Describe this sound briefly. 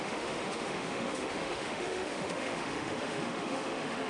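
Diesel locomotive hauling a passenger train past.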